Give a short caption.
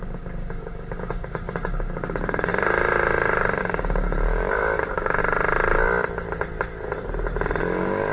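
Lambretta scooter with a Casa Performance SSR265 two-stroke engine ticking over at low revs while stopped in traffic.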